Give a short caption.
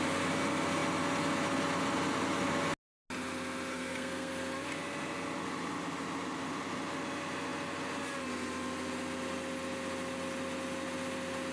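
Komatsu PC200-8MO excavator's diesel engine running steadily during a blow-by pressure test.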